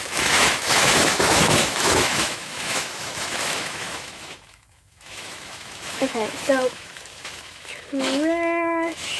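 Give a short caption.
Black plastic trash bag crinkling and rustling as it is handled.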